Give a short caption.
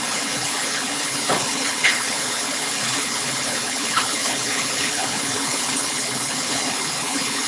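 High-pressure water jetting from a burst water supply pipeline, a fountain more than 15 feet high: a steady hissing spray, with a few faint clicks.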